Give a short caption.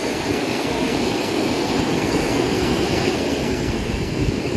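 Ocean surf breaking and washing up the beach, a steady rushing that swells and eases, with wind rumbling on the microphone.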